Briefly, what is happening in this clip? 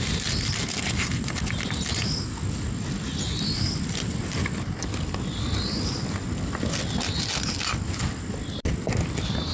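Insects in undergrowth.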